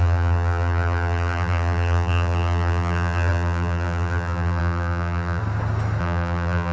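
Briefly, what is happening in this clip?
Car engine heard from inside the cabin on an autocross course.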